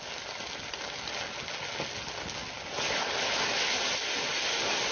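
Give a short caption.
Ground spice paste and turmeric sizzling in hot mustard oil in an iron karahi, stirred with a metal spatula.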